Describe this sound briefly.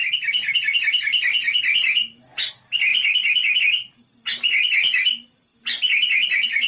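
Sooty-headed bulbul singing energetically: rapid chattering bursts of notes repeated in phrases.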